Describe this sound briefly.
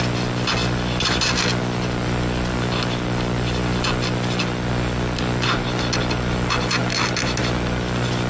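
Polygraph chart recorder pen scratching on the moving chart paper in irregular small clicks, over a steady low electrical hum.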